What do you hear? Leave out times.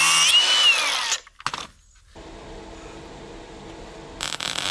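An angle grinder cutting a strip of steel.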